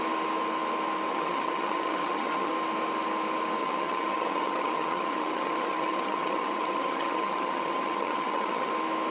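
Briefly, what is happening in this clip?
Steady hiss of an open broadcast audio line between commentary calls, with a constant high whine and a lower steady hum running through it.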